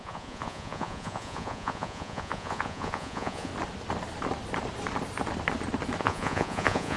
Kohlscheid / Würselen Wurmtal
four-in-hands marathon competition CHIO Aachen